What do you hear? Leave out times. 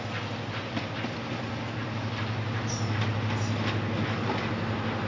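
Diesel locomotive hauling coaches approaches and runs past the platform. Its engine drone grows steadily louder.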